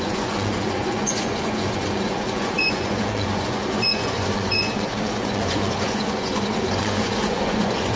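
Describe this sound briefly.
Wave soldering machine running with a circuit board on its finger-chain conveyor: a steady mechanical hum with a low drone that pulses slowly.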